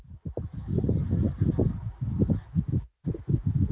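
Loud, muffled rubbing and bumping of a phone's microphone as the phone is handled, with short irregular pulses and a brief break about two and a half seconds in.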